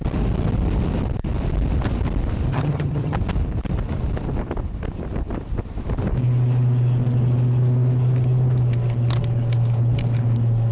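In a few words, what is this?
wind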